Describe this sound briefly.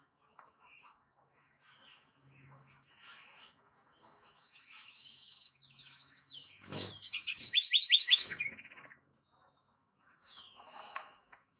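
House wren singing.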